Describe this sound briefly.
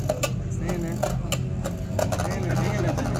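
Two Metal Fight Beyblade tops, Flame Kerbecs 230MB and Rock Kerbecs D:D, spinning on a plastic stadium floor: a steady whir, broken by many sharp clicks as the metal tops strike each other and the stadium wall.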